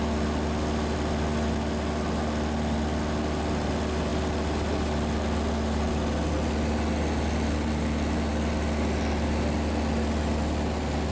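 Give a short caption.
Light propeller airplane's engine and propeller droning steadily, heard from inside the cabin.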